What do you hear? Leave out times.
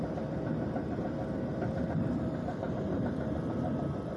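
ROPA Maus 4 sugar beet cleaning loader running steadily, its diesel engine and conveyors working without a break, with a few steady whining tones.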